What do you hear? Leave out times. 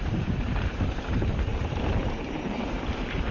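Wind buffeting the microphone and a steady rumble of mountain bike tyres rolling fast over a dirt trail, with frequent small knocks and rattles from the bike over the rough ground.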